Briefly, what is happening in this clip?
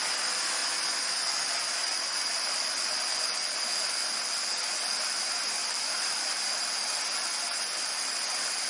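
Electric hand blender on its chopper bowl running steadily, a high whine over a whirring rush, as it blends pistachios and cream into a sauce.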